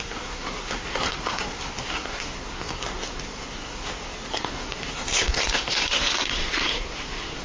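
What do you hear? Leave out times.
A sheet of paper crinkling and tearing as a small pet paws and bites at it, in scattered short rustles.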